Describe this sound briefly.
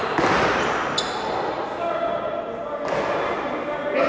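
Paddleball balls smacking off paddles, the wall and the floor at irregular intervals, each hit echoing in a large walled indoor court, over indistinct talking.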